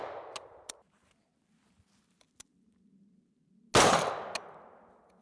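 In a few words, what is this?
rifle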